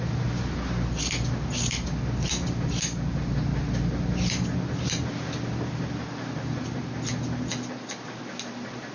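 Grooming shears snipping through dog hair: six sharp, crisp snips spaced about half a second apart in the first five seconds, then a few fainter snips near the end.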